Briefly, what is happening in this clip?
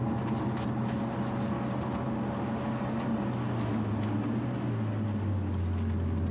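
Hyundai Genesis Coupe 2.0's turbocharged four-cylinder engine running steadily under way.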